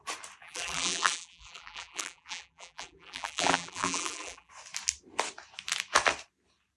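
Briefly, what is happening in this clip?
Goalkeeper glove being handled and flexed close to the microphone: rustling, crinkling and scraping of the latex palm and foam body, with many quick clicks.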